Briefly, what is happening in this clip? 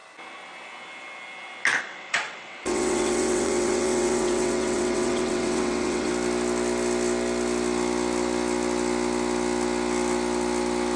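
Two sharp clicks.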